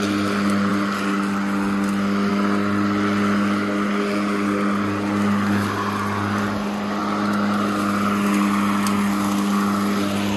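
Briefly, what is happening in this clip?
Worx Nitro 40V 20-inch cordless push lawn mower running while cutting grass: an even electric-motor and blade hum with a rushing whoosh of air and clippings that swells and eases a little as it is pushed along.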